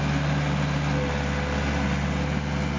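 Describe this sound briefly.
Case 1845C skid steer's 4-390 four-cylinder diesel engine running steadily at an even speed.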